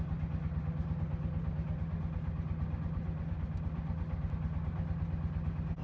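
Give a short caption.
Steady drone of a forge air blower driving a charcoal fire.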